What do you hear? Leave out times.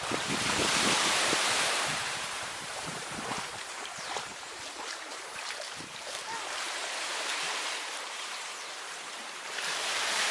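Sea waves breaking and washing up on a beach in slow surges.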